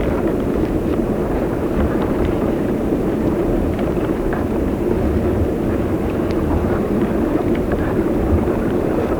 Jūrmala, Latvia, in the sand
hydrophones buried in the dunes' sand, near the roots of the grass
22 August